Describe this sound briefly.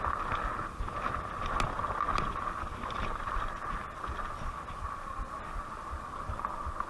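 Fat-tire e-bike ridden over a bumpy dirt trail: a steady rumble of tyres and wind on the microphone under a high steady whine, broken by sharp knocks and rattles as the bike hits bumps.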